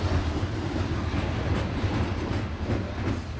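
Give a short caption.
Loaded-looking coal hopper cars of a long freight train rolling past, steel wheels clicking over rail joints over a steady low rumble.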